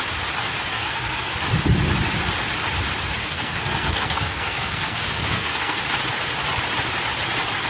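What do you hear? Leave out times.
Steady heavy rain drumming on a tin roof, a dense even hiss.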